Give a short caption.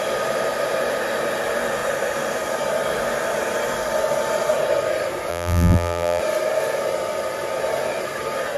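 Handheld hair dryer running steadily, blowing wet acrylic paint outward across a canvas, with a faint steady motor whine in its rushing air.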